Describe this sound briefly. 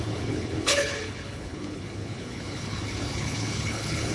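City street traffic.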